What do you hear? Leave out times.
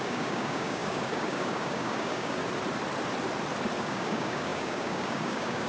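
Muddy floodwater running: a faint trickle along a row of sandbags.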